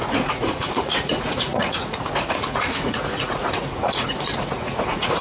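Eating sounds: chopsticks clicking against plates and a glass bowl, with irregular wet chewing and lip-smacking as dumplings are eaten.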